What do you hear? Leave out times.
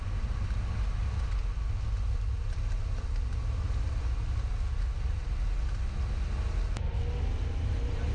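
Car engine and road rumble heard from inside the cabin while driving on snow.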